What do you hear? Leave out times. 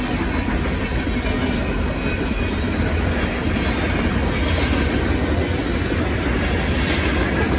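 Freight cars of a mixed manifest train rolling steadily over a grade crossing. The wheels clatter on the rails and the crossing, with a continuous heavy rumble.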